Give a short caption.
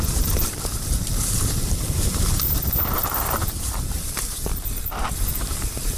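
Electric mountain bike descending a dirt forest trail: tyres rumbling over the ground and wind buffeting the microphone, with frequent short clicks and rattles from the bike over bumps.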